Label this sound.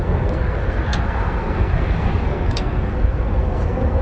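blower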